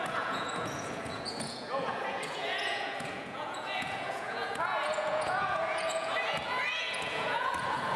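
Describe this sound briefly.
Basketball game play in a gymnasium: a ball bouncing on the hardwood court and voices calling out, echoing through the large hall.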